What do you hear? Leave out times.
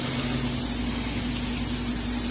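Insects drone steadily at a high pitch.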